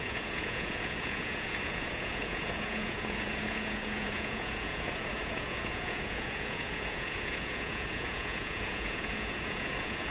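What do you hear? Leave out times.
Croissant dough sizzling inside a closed, heated rotating waffle maker: a steady rain-like hiss.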